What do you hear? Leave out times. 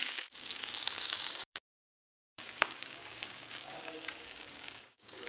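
Masala-coated pomfret fish frying in oil on an iron tawa: a steady sizzle with a few clicks.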